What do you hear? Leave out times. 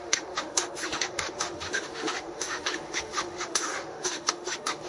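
Flaxseeds dry-roasting in a pan, crackling and popping in many small quick ticks as they heat, with a spatula scraping through them over a steady low hum.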